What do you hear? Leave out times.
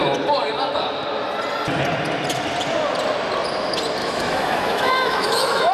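A basketball dribbled on a hardwood court in a large indoor hall, with voices calling out throughout and short sharp knocks scattered through.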